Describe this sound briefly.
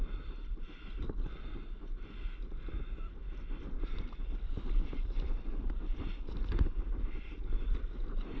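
Wind rumbling and buffeting on the microphone over the rushing and splashing of sea water while surfing, with irregular crackles and slaps throughout.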